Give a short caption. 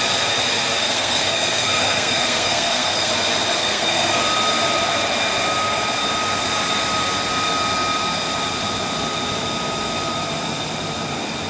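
F-35B Lightning II's Pratt & Whitney F135 turbofan running on deck.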